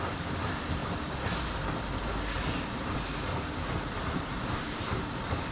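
Steady wind noise on the microphone, an even rush with no distinct events.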